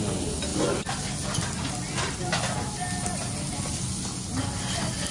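Lamb and onions sizzling on a dome-shaped cast-iron jingisukan grill, a steady frying hiss, with a few light clicks of utensils against the pan as meat is laid on.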